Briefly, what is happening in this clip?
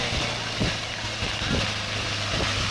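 Mitsubishi Pajero SUV engine running as it drives through deep floodwater, with water rushing and splashing around it, growing louder as it comes close.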